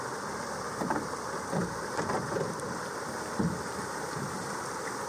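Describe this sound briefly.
Water pouring steadily over a beaver dam in a continuous rush.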